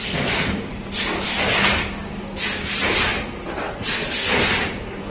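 Steady low hum from a running plastic injection moulding machine, with four short hissing rushes about every second and a half.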